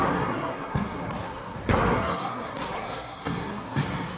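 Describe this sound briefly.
Four-wall handball rally.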